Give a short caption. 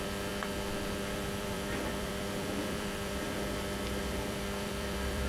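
Steady electrical mains hum, with a few faint sharp clicks as a small knife tip scrapes between the copper bars of an angle-grinder armature's commutator to clear a short where one bar has run onto the next.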